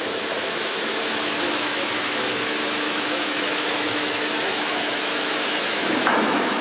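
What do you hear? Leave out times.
Steady industrial hall noise with a faint machine hum.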